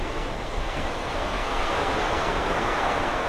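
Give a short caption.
Ocean surf breaking on a beach break.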